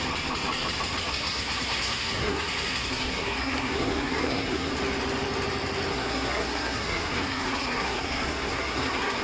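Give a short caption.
Single-cylinder stationary diesel engine of a generator set running steadily with a fast, even knocking beat.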